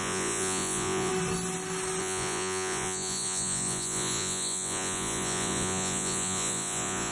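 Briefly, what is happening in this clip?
Handheld electric power tool running steadily as it shapes pink rigid foam, a continuous motor whine with a slight wander in pitch over a broad grinding hiss.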